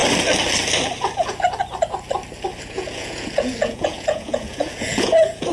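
A person falls to the floor with a clatter and thump in the first second, followed by repeated short bursts of laughter that grow louder near the end.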